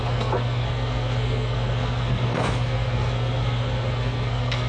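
Kitchen clatter: one short, sharp knock about two and a half seconds in, with a faint click near the start, over a steady low hum.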